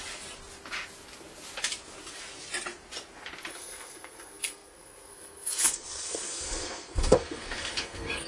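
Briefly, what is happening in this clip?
Scattered clicks and knocks of objects being picked up and handled, with a stretch of rustling and a heavy thump.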